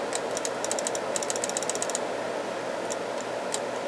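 A computer mouse button clicked rapidly over and over for about two seconds, then twice more singly, over a steady background hum.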